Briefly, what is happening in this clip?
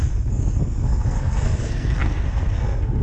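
Wind rumbling heavily on an action camera's microphone during a snowboard run, with the board sliding and scraping over the snow in surges.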